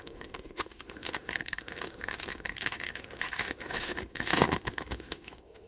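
A baseball card pack's wrapper crinkling and rustling in the hands as it is handled and the cards are pulled out: an irregular run of crackles, loudest about four and a half seconds in, stopping shortly before the end.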